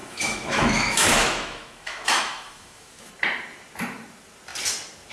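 Heavy hotel-room door closing, the loudest thud about a second in, followed by several shorter, sharper knocks.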